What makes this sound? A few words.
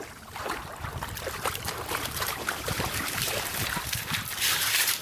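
water splashing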